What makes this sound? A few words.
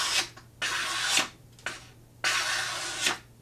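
knife cutting paper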